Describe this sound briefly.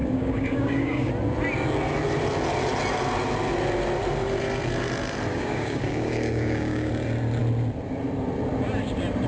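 A pack of late model stock cars' V8 engines droning together on pace laps in double file.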